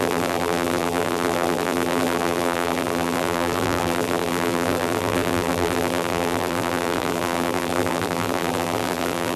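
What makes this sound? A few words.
rain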